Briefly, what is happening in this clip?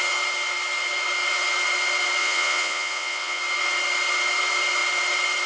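Table saw motor and blade spinning at full speed, a steady high whine with no cutting load.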